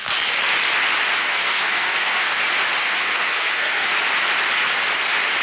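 Studio audience applauding. It breaks out suddenly a moment in and holds steady.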